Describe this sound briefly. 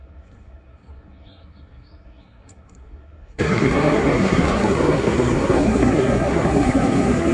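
A few faint bird chirps.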